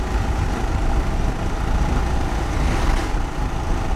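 Motorcycle riding along, its engine running under a heavy, steady rumble of wind on the microphone. About two and a half seconds in, a brief rush of hiss swells and fades.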